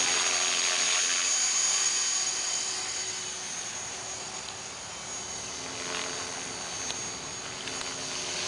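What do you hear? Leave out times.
Align T-REX 450SE v2 electric RC helicopter in flight: a steady high motor and gear whine with rotor noise.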